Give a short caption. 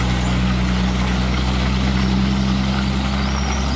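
Diesel engine of a loaded log truck hauling several trailers, running under load as it pulls away and drives past.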